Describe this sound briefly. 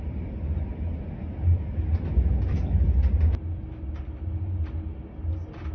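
Passenger train running on the rails, heard from inside the carriage.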